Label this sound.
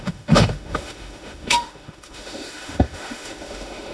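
steering wheel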